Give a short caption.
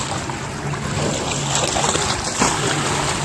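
Steady wash of wind and gently lapping shallow sea water at the shoreline, with a low steady hum underneath and a few faint voices.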